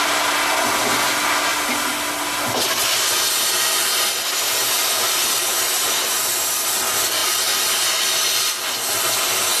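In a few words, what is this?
plasma cutter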